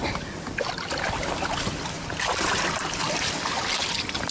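Water splashing and dripping from a landing net as a fish is lifted beside a kayak, with a louder splash about halfway through and scattered small knocks and clicks of handling.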